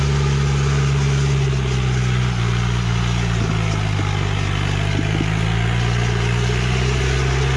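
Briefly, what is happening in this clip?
Off-road 4x4's engine revving under load in deep mud, held at high revs with its pitch dipping and recovering several times.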